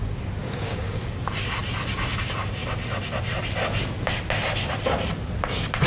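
Chalk scratching across a blackboard as words are written, faint. It starts about a second in and carries several sharp taps of the chalk against the board.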